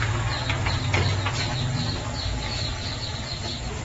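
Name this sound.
bird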